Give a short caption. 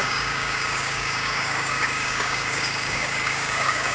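Radio-controlled 2WD off-road buggies racing around a track, their motors whining up and down as they accelerate and brake. The sound cuts out briefly several times.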